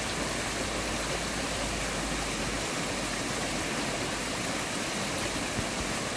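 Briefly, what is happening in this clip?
Stream water rushing and splashing steadily over stones and a small rocky cascade.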